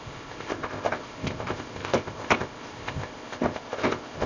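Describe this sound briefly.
Cat tearing at a corrugated cardboard scratcher with its claws and teeth: a quick, irregular patter of short scratchy strokes.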